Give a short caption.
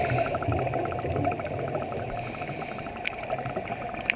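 Muffled underwater sound through a camera housing: scuba divers' exhaled bubbles gurgling over a low rumble, swelling louder a few times, with scattered faint clicks.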